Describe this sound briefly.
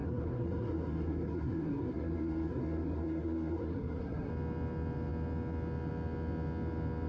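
Cabin noise of a Boeing 737-700 in flight, heard from a window seat beside the wing: the CFM56-7B jet engines' steady drone with a hum of several steady tones over a low rumble.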